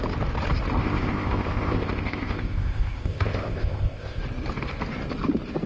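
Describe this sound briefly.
Downhill mountain bike ridden fast over a rough trail: tyres rolling over dirt, with the frame and chain rattling in many small knocks, and wind rumbling on the GoPro microphone.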